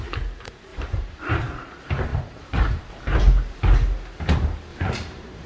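Footsteps at a steady walking pace, about two a second, each a dull thump with a light scuff.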